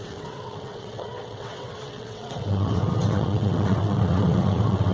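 A steady low machine hum that cuts out suddenly at the start, leaving quieter room sound, and comes back abruptly a little under two and a half seconds in.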